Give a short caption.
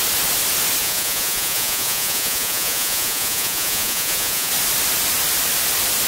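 Loud, steady static-like hiss that starts abruptly and does not change.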